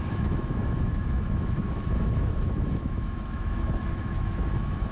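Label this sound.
wind noise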